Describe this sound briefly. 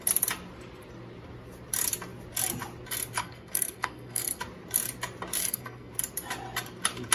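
Hand ratchet with a 13 mm socket clicking in quick runs of pawl ticks as the lower nuts on an ATV's rear axle carrier are worked loose.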